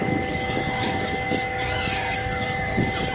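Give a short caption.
Wild scrubland ambience.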